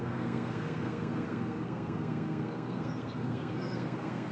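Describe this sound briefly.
Steady low drone of the moored tour boat's engine idling, under waves washing onto a pebble beach.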